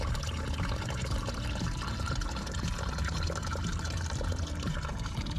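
Snowmelt water trickling and gurgling steadily beneath melting ice and dead grass.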